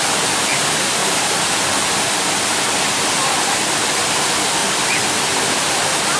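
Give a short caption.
Rushing water of a stream running over rocks, a steady loud hiss.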